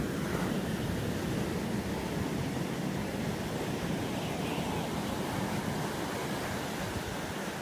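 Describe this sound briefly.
Pacific surf breaking and its foamy wash rushing up over the sand in a continuous loud hiss.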